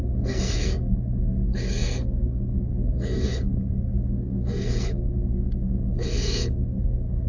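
Barn owl nestlings giving rasping hiss calls, a short breathy hiss about every second and a half, six in all, over a steady low hum. These repeated hissing 'snores' are the food-begging call of barn owl chicks.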